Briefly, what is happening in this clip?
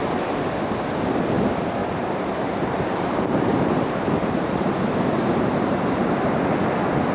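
Surf breaking on a sandy beach: a steady rush of waves, with wind on the microphone.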